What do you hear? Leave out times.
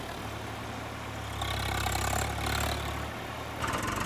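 Looped engine sound track: a rapid, even engine putter alternating with stretches of steadier, louder running.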